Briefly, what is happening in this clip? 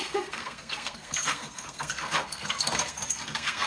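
Pugs walking on a slowly running treadmill: irregular clicking and tapping of their paws and claws on the belt over the machine's low, steady hum.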